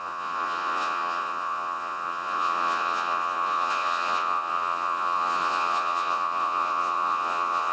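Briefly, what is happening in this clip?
Class 08 diesel shunter engine sound played through the small on-board speaker of an OO gauge model locomotive's DCC sound decoder as the model runs along the track: a steady, slightly wavering drone with no deep bass.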